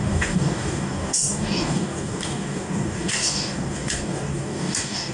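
Hands pinching off and rolling soft dough into balls over a glass bowl: faint handling noise with four short, light clicks spread through, the first and loudest with a brief swish.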